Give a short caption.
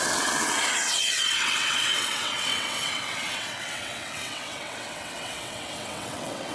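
Model jet's Wren 44 Gold turbine running at high power, a loud whine whose pitch rises and wavers as the throttle changes.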